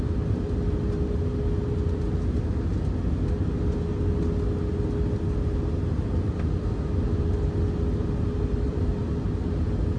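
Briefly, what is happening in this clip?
Cabin noise inside an Airbus A319-132 on approach: the steady rush of airflow and the drone of its IAE V2500 engines, with a steady hum a little above middle pitch.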